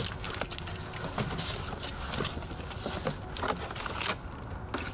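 Cardboard shipping box being cut open with a box cutter and its flaps pulled back: scattered crackles, scrapes and knocks of stiff cardboard over a steady low rumble.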